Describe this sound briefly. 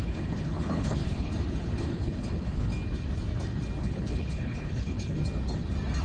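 Covered hopper cars of a freight grain train rolling past at a grade crossing: a steady, loud rumble of steel wheels on rail.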